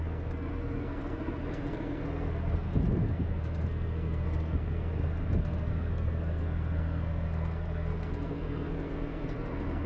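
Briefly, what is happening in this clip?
Massey Ferguson 6280 tractor's six-cylinder diesel engine running steadily under ploughing load, heard from inside the cab as a deep, even drone.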